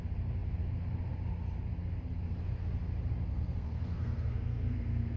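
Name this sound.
straight razor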